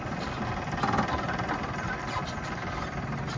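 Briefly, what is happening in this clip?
Small outboard motor running slowly with a steady low hum.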